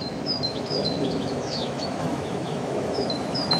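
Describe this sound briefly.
Outdoor evening ambience fading in out of silence.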